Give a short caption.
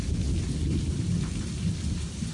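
Torrential rain pouring steadily.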